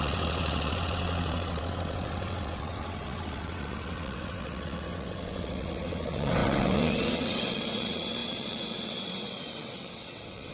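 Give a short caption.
A 2006 Mack AMI 380 hp inline-six diesel truck engine, out of the truck on a stand, running on test with a steady beat.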